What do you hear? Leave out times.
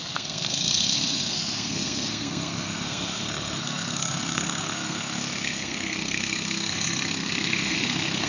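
Small engine of a wooden motor longboat running steadily as the boat pushes upstream.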